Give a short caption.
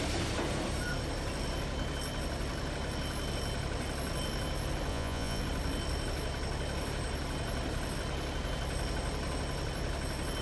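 Diesel locomotive (4TE10S) approaching a level crossing.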